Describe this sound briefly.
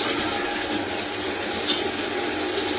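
Warm water running from a bathtub's hand shower while a kitten is rinsed.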